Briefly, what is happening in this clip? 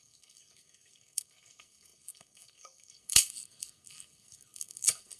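A green, moss-covered stick being split and broken: scattered small crackles.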